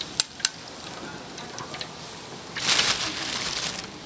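Handmade Korean twigim (battered fritters) sizzling in hot deep-frying oil, with a louder surge of sizzling about three seconds in. Two sharp clicks near the start.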